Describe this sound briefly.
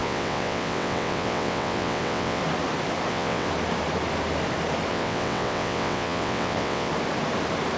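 Mountain valley stream, its water rushing in a steady, even flow.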